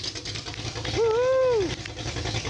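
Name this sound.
car engine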